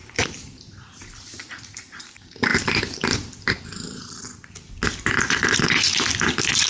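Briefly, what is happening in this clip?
British shorthair cat eating raw beef.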